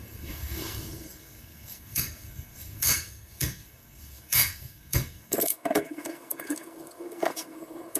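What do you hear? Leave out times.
Steel action parts of a Winchester 1886 lever-action rifle clicking and clinking as they are handled and fitted into the receiver during reassembly. Scattered sharp clicks, a few of them louder.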